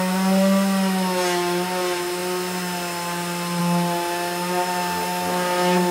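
Random orbital sander running steadily with its fine sanding disc on the gelcoat of a GRP composite panel: a steady motor hum that wavers slightly in pitch.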